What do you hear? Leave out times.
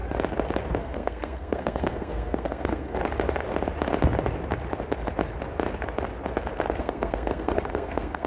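A dense, continuous barrage of aerial fireworks.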